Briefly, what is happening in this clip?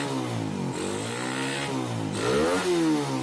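Suzuki Satria FU 150's single-cylinder four-stroke engine, running on a PE28 carburetor and BRT CDI through its stock muffler.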